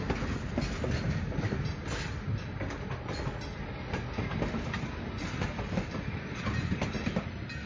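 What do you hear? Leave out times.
Passenger coaches and a caboose rolling past, steel wheels rumbling and clicking over the rail joints.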